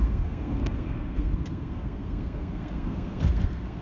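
Steady low rumble of a car driving, heard from inside the cabin. Two light clicks come in the first two seconds, and a short thump about three and a half seconds in.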